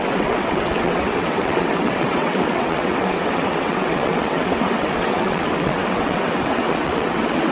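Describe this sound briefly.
Creek rapids rushing steadily over rocks and boulders.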